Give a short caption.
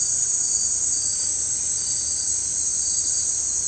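Tropical rainforest insect chorus: a steady high shrill drone.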